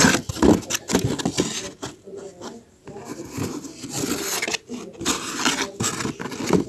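Corrugated cardboard panels being handled and shifted against each other, with irregular scraping and rustling.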